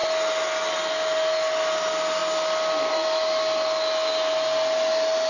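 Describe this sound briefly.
Vacuum cleaner running steadily, with a strong even whine over the rush of air, as its upholstery nozzle is drawn over a cat's fur. Faint wavering in the higher airflow noise comes and goes as the nozzle moves.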